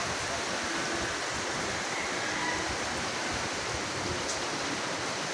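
Steady rushing of a fast-flowing river in flood, its brown floodwater running high and turbulent.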